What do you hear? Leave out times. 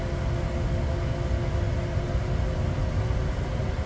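Steady in-flight noise inside a Bombardier Challenger 350 business jet: a low rumble of airflow with the steady hum of its Honeywell HTF7350 turbofans.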